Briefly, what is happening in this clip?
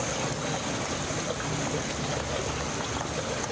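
Tomato-and-cumin masala sizzling steadily in oil in a nonstick frying pan.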